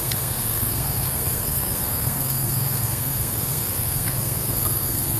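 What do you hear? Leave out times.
Steady high-pitched chorus of insects, with a low steady rumble beneath and a few sharp clicks scattered through.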